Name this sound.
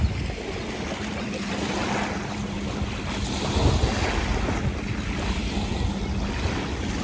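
sea waves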